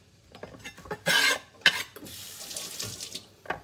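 Water running from a kitchen sink faucet in two short spells, a brief gush just over a second in and a steadier run of about a second later on, with a few sharp knocks of kitchenware between them.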